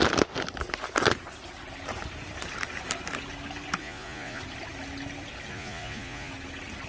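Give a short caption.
Water trickling and splashing steadily into a small fish pond, kept circulating by its water pumps.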